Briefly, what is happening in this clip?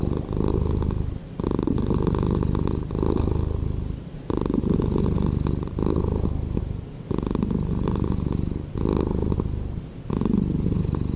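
Domestic cat purring steadily.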